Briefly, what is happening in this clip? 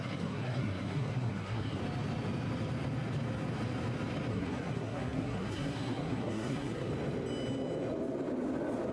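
A DRS Class 68 diesel locomotive passes under power hauling container wagons, its engine hum giving way to the rumble and clatter of the wagons' wheels on curved track.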